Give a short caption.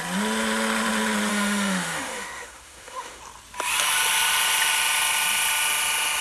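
Radio-controlled model tug Smit London.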